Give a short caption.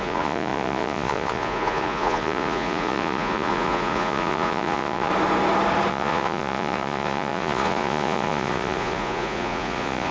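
Subaru Impreza WRX's turbocharged flat-four, with an aftermarket Invidia cat-back exhaust, heard from inside the cabin under hard track driving: the engine pitch climbs and drops repeatedly as it pulls through the gears and backs off for corners. A few short sharp knocks are heard along the way.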